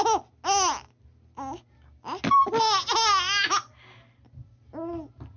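Baby boy giggling in short high-pitched bursts, with one longer warbling laugh about two and a half seconds in.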